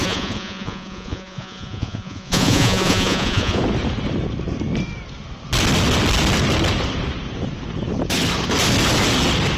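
Ships' cannons firing blank black-powder charges: five loud bangs about every two to three seconds, each followed by a long rumble. The shots are loud enough to overload the recording.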